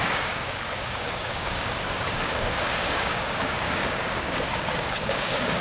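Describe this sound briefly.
Small sea waves washing onto a rocky shore.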